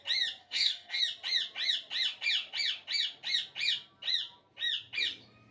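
Indian ringneck parrot giving a rapid series of loud, short squawks, about three a second, that stops shortly before the end.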